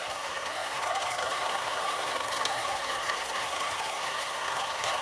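Central Machinery 7x12 benchtop mini lathe running at a steady pitch while a 5/32 in drill in the tailstock is fed into the spinning steel tube, redrilling a bore that came out too tight.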